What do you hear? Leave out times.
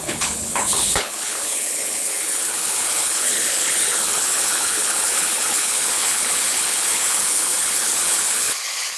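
Gas torch flame hissing steadily as it heats a cast-steel tow jaw for flame straightening.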